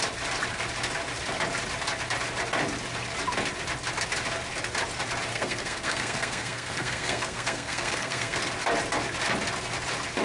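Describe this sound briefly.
Rain on a tin roof: a steady patter with single heavy drops striking the metal at irregular moments.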